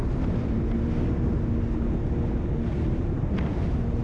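Sea-Doo personal watercraft running at speed over choppy water, its engine drone half buried under heavy wind buffeting the microphone, with a single thud near the end.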